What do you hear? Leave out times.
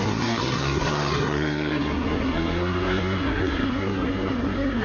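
Enduro dirt-bike engine pulling away.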